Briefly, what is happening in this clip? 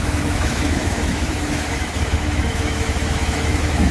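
Concrete pump's engine running steadily, with a low rumble and a steady hum, as concrete is fed through the delivery hose into column formwork.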